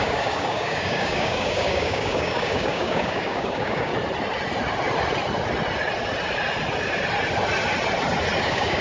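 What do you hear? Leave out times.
Intermodal container freight train's wagons rolling past close by, a loud, steady rumble and clatter of steel wheels on the rails.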